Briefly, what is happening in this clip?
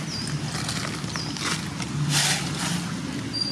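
Outdoor ambience: a steady low rumble like distant engines.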